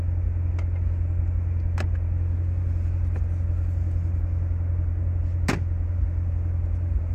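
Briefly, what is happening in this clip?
Chevrolet Corvette C7 Stingray's 6.2-liter V8 idling steadily in park, a constant low hum heard from inside the cabin. Over it come a few sharp clicks of interior lids and latches.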